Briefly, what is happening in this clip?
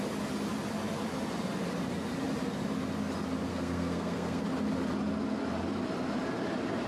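City buses running through a tiled underground bus tunnel: one pulls away from the platform and another approaches. The result is a steady, echoing vehicle rumble with a faint whine that glides in pitch.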